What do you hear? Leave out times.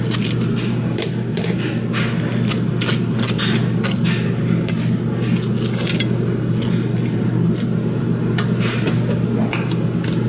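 Butter knife clicking and scraping against a ceramic plate as mayonnaise is spread over an okonomiyaki, with squelches from the squeeze bottle, over a steady low hum.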